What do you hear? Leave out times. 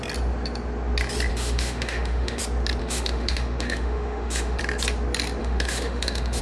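Short bursts from an aerosol spray paint can, dusting light tan paint through mesh netting to lay a honeycomb camo pattern, over a steady low hum.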